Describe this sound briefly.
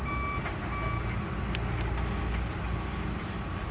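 Diesel engines of John Deere backhoe loaders running steadily under load, with a reverse alarm beeping in three separate stretches as a machine backs up.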